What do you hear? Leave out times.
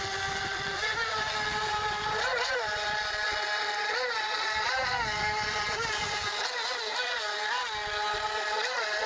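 Small radio-controlled jet boat's electric motor and jet pump whining at a high pitch, the pitch rising and dipping over and over as the throttle is worked.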